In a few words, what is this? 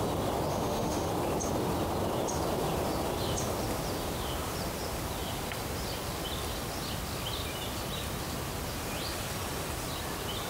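birds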